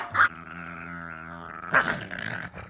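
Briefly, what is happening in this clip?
Dogs play-fighting: short sharp dog sounds early on.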